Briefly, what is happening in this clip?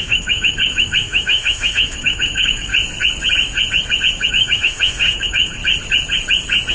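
Rainforest animal chorus.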